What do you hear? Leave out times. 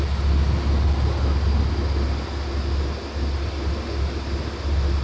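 Cabin noise inside a moving road vehicle: a steady low rumble of engine and tyres on the road, with a faint steady hum over it.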